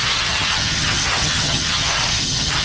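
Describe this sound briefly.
Abrasive blast nozzle running continuously, a loud steady hiss of compressed air and grit striking the steel tipper body, stripping rust and paint back to bare steel.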